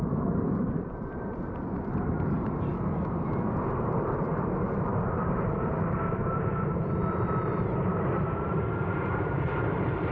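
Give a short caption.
Airbus A380's four Rolls-Royce Trent 900 turbofans on final approach passing close by: a steady loud jet roar with whining tones that bend down in pitch as the aircraft goes past.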